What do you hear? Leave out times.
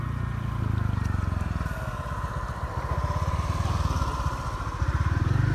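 A small engine running steadily.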